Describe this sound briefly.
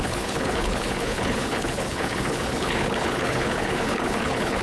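Steady rain falling on a window, a continuous patter of many small drops.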